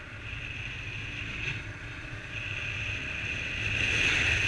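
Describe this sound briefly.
Wind rushing over the microphone of a Honda CBR125 motorcycle on the move, with its small single-cylinder engine running beneath.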